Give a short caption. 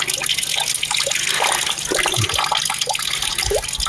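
Water trickling and dripping from the spout of a stone spring fountain: small drops land in quick, irregular succession over a faint steady splash.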